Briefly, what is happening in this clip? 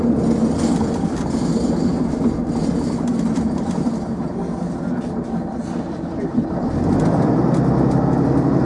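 Metro-Scania bus's engine and drivetrain running under way, heard from inside the passenger saloon.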